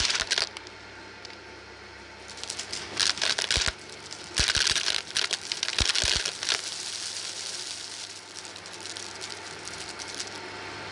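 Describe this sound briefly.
A Shark DuoClean Lift-Away vacuum runs with a steady hum over carpet. Over the hum come repeated spells of crunching and rattling, with a few sharp clicks, as it sucks up scattered dry granules.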